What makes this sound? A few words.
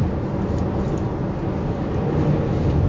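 car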